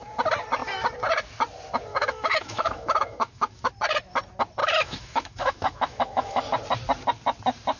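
Broody hen clucking repeatedly while a hand strokes her on the nest: irregular calls at first, settling into a fast, even run of about four short clucks a second from about halfway through. It is the sound of a hen set on brooding and unwilling to leave the nest.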